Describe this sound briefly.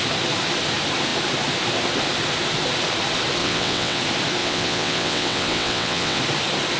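Steady rushing of running water, an even hiss with no distinct events.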